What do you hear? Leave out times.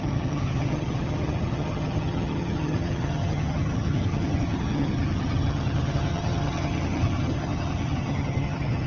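Mercedes-AMG GLS 63's 5.5-litre twin-turbo V8 idling steadily and loudly just after a cold start, warming up on its fast idle.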